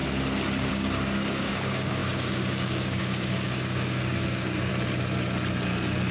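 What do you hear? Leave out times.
Small outboard motor on a canoe running steadily under way.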